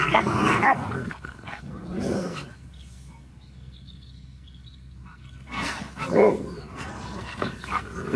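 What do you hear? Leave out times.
Huskies vocalizing during rough play: several bouts of growly, wavering calls with short pauses between them, ending in a run of rising-and-falling calls.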